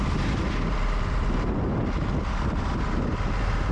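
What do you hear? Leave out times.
Telehandler engine running steadily while its boom raises a framed wall upright.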